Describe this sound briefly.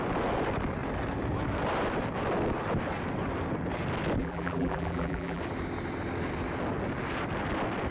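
Wind buffeting a phone microphone on a moving off-road vehicle, with the vehicle's engine running underneath.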